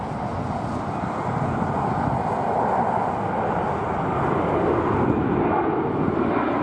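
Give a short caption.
Twin-engine jet airliners, an Airbus A330 and a Boeing 767, flying low overhead on approach one after another.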